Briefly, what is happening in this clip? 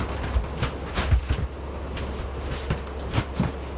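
Drywall being pulled off a wall by hand and broken up: a scattered run of sharp cracks and knocks as pieces come away and are dropped.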